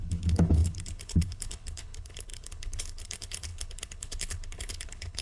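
A Sparrows worm rake scraping rapidly in and out of the keyway of a Facchinetti 8300 armoured shutter padlock, rattling over the pin stack as a fast stream of small metallic clicks. Two duller knocks come about one and nearly one and a half seconds in.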